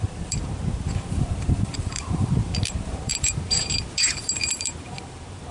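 Steel washers clinking against a swingarm pivot bolt as they are handled and slid onto it: a scatter of light, ringing metal clicks, thickest from about three to four and a half seconds in.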